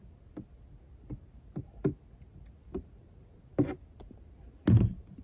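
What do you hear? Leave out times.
Plastic acrylic paint bottle being handled and set down on a desk: faint scattered ticks and taps.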